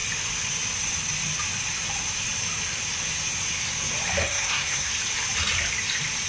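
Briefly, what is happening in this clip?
Water sloshing and splashing in a plastic washbasin as hands scoop it over a chihuahua's back, with small irregular splashes over a steady hiss of running tap water.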